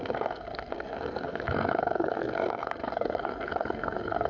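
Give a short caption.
Underwater sound from a submerged camera: muffled gurgling and sloshing water over a steady mechanical hum, with scattered small clicks and a few louder swells.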